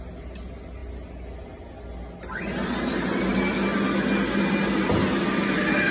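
Battery auto scrubber's motors switched on with its rocker switches about two seconds in, spinning up quickly and then running steadily with a low hum. A single sharp knock about four and a half seconds in.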